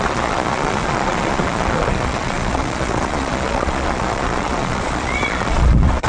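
Heavy rain falling on floodwater: a steady hiss of drops striking the water's surface. Near the end a brief low rumble rises over it.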